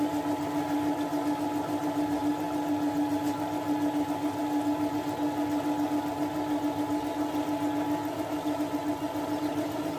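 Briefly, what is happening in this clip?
Singer MF-201EX mini sewing machine running steadily at one speed as it sews a picot edging stitch, its small electric motor giving a constant hum.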